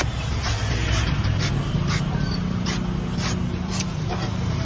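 Cleaver chopping the husk of a young green coconut: a series of short sharp cuts, about two a second, over a steady low engine hum.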